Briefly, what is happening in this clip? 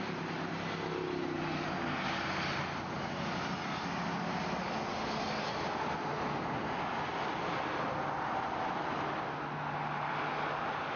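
Steady dual-carriageway traffic heard from above.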